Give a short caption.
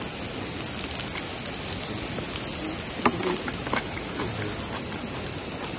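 Steady background chirring of crickets or other insects, with scattered faint clicks and small crackles.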